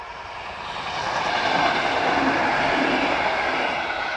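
Electric multiple unit passenger train passing at speed, its noise swelling to a peak about two seconds in and then fading as it moves away.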